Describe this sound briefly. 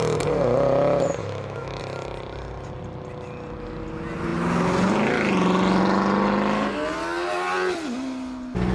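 Modified Subaru Impreza flat-four engines revving and accelerating away, the pitch climbing and dropping through several bursts of throttle.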